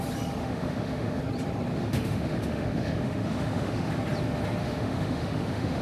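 Diesel passenger train standing at the platform, its engine running with a steady low rumble.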